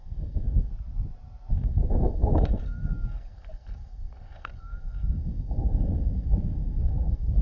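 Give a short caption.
Strong wind buffeting the action camera's microphone in gusts, a deep rumble that rises and falls, with tall grass rustling against the moving hiker.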